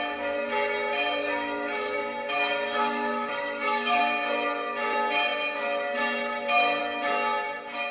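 A peal of church bells, several pitches struck one after another a little under twice a second, each left ringing over the others. It fades out quickly near the end.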